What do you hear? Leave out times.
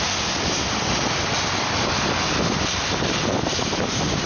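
Double-stack intermodal container train rolling past: steady noise of steel wheels on rails, mixed with wind buffeting the microphone.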